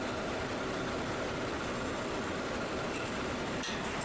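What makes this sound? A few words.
truck engine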